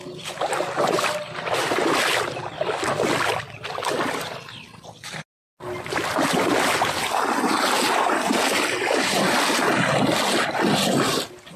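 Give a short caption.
Water sloshing and splashing in uneven swells.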